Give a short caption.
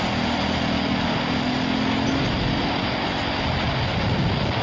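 Turkish Airlines Airbus A350's Rolls-Royce Trent XWB engines at takeoff thrust as the jet rotates and lifts off.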